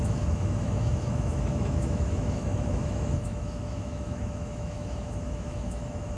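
Steady low rumble with a constant faint hum running through it, and a few faint high ticks.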